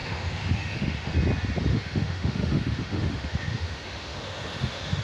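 A locomotive-hauled train of passenger coaches rolls past close by, with a steady rumble and hiss of wheels on rails and an uneven low thumping. The locomotive at the rear passes near the end.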